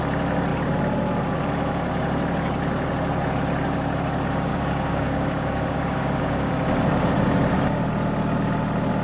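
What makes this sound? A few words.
tractor engine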